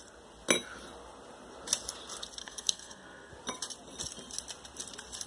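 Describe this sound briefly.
A foil wrapper crinkling as wafer rolls are pulled out of it and set down on plates, in scattered small clicks and crackles.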